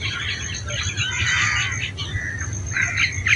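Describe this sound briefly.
Several small birds chirping and twittering in quick short notes.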